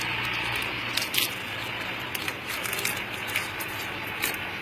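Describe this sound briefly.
Outdoor ambience.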